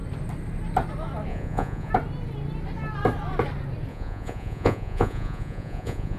New Taipei City, Taiwan - Traditional markets
6 November 2012, ~11:00